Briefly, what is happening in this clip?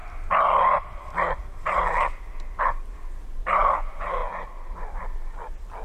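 Roe deer barking.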